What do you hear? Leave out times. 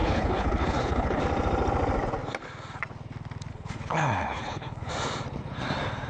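Single-cylinder dual-sport motorcycle engine pulling up a rocky climb, the revs rising and falling, with gravel and stones clattering under the tyres.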